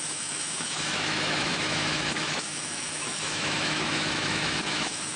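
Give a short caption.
Packaging machinery running.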